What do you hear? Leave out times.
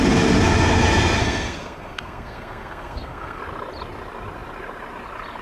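Class 37 diesel-electric locomotive, with its English Electric V12 engine, passing close under power at the head of a freight train.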